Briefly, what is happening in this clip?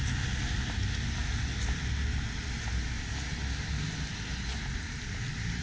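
Street traffic at a road crossing: cars and a van driving past.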